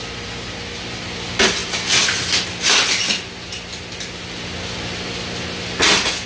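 Broken window glass being knocked and pried out of its frame: a few light clicks, then scattered knocks and glassy clinks, over a steady low hum.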